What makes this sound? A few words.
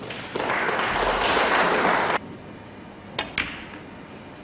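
snooker balls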